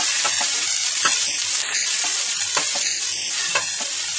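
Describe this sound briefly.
Potato stuffing of boiled potato, peas, corn and peanuts sizzling in oil in a nonstick frying pan, with a spatula stirring and breaking it up and scraping and tapping lightly against the pan at irregular moments.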